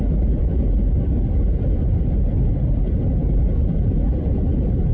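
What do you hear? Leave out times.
Loud, heavy low rumble of a semi truck driving at highway speed, road and wind noise filling the cab.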